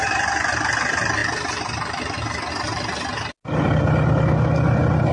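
Tractor diesel engine running with a steady drone and a high whine: the Mahindra Arjun Novo 605 stuck in mud. After a sudden break about three and a half seconds in, a louder, deeper engine drone follows and drops back near the end.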